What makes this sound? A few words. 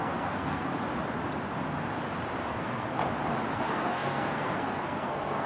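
traffic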